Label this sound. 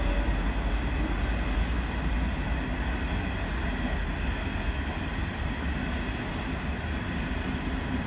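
freight train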